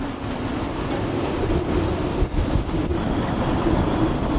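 Gale-force wind of about 30 knots, gusting 35, blowing across a sailboat's deck and rigging and buffeting the microphone, with waves washing around the boat. A loud, steady rush with a wavering low hum running through it.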